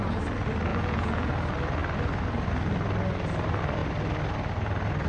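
Bell Boeing CV-22 Osprey tiltrotor running on the ground with its rotors turning in helicopter mode: a steady, deep rotor and turbine din.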